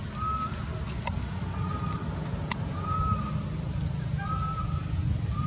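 A bird calling, a short level note repeated about once a second, over a steady low rumble, with two sharp clicks in the first half.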